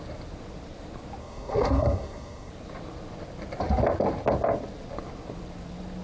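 Rock iguanas biting and chewing food pellets taken from an open hand: two short bursts of sharp crunching clicks, the second louder.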